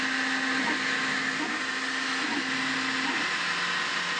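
Desktop FDM 3D printer running: its stepper motors hum in steady tones that change pitch in steps as the print head and bed change moves, over the constant whine and whoosh of the cooling fans.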